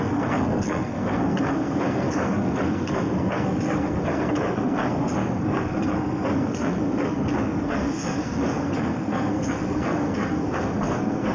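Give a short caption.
Heritage railway coaches running along the track, heard from an open carriage window: a steady rumble of wheels on rail with a regular clickety-clack as they pass over the rail joints.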